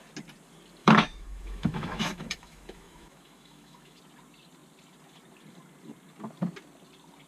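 A sharp metal knock, then about a second and a half of clattering, and two lighter knocks near the end: a steel motorcycle handlebar tube being handled and knocked to free the nuts, bolts and washers jammed inside it.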